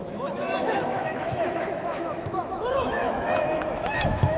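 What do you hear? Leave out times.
Footballers shouting and calling to each other during play.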